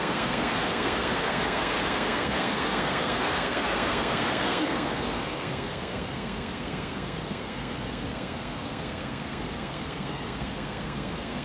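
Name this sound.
creek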